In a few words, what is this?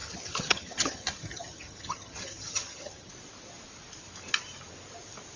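clicks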